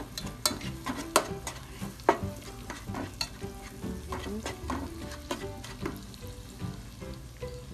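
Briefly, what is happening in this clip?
Chopped chorizo, tomato and onion frying in a nonstick pot and stirred with a spatula: a steady sizzle under repeated scraping clicks of the spatula against the pot.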